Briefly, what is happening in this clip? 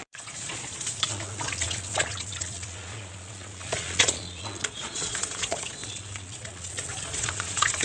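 Hands sloshing and squelching in a tub of water, crumbling wet sand-and-cement lumps into a gritty slurry, with many small splashes and wet crackles.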